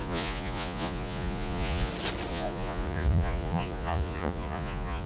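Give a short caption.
Puppies giving short, high whimpers and squeaks while they play around an adult dog, over rustling in the grass.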